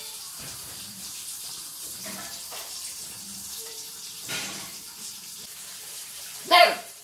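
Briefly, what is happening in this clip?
Whole eggplants frying in a wok of hot oil: a steady sizzling and bubbling.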